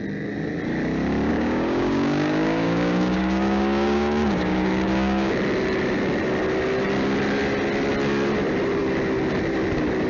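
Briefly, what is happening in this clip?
650cc twin-cylinder race bike engine, heard close up from on board, revving hard through the gears.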